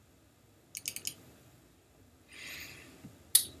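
A quick run of about four sharp computer clicks about a second in, with the screen's image changing, followed by a short soft hiss and one more sharp click shortly before speech.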